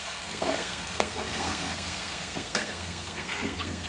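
Onions, garlic and ginger frying in ghee in a metal kadhai, sizzling steadily as a steel ladle stirs them, with a couple of sharp clinks of the ladle against the pan.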